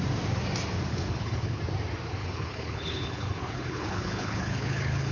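Steady low background hum with an even hiss, and a faint click about half a second in.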